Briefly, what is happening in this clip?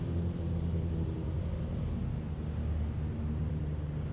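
Heavy rain falling, a dense steady hiss.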